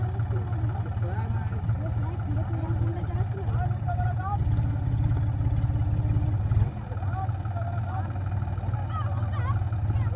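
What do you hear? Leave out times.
A John Deere tractor's diesel engine idling steadily, with a crowd of people talking in the background.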